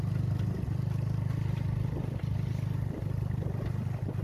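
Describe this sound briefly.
Off-road hunting kart's engine running steadily while the kart drives along a dirt track, with a few light rattles from the frame.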